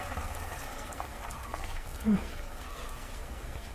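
Coconut milk poured in a faint stream into a clay pot of simmering crab curry, calming its sizzling boil. One brief, short rising sound comes about halfway through.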